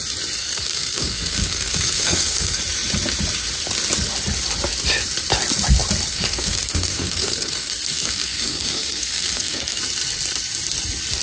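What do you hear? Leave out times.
Food sizzling in a hot pan, with scattered small pops.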